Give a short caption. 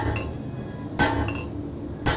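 Hammer blows on steel, axle-tube repair work.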